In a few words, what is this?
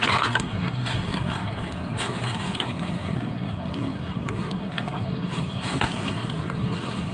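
footsteps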